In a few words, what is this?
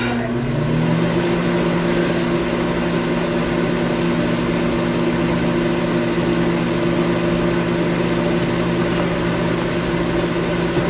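microwave oven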